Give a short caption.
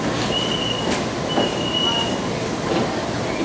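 BART train standing at an underground platform with its doors open: a steady hum and rumble from the cars, with a high thin tone that comes and goes several times.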